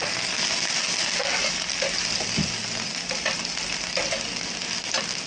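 Chopped garlic sizzling in hot oil in a nonstick frying pan, stirred with a metal spoon: a steady high hiss with scattered sharp ticks from the spoon and spatter.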